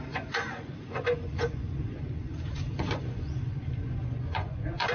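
Short metallic clicks and clinks of a ratchet wrench and socket working a bolt under the engine, coming singly or in pairs at irregular gaps, over a steady low hum.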